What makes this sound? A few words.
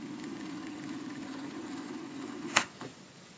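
display turntable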